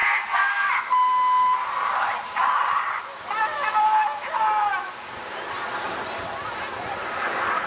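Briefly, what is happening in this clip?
Distant jet noise from the Red Arrows' BAE Hawk T1 formation overhead: a steady rushing haze.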